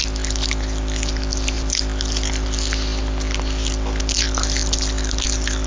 Sound effects > Animals
Created by Audacity. Enjoy!